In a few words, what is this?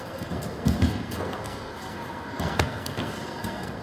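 breakfall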